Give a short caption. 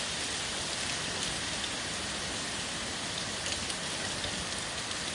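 Heavy hurricane rain falling steadily onto pavement and trees.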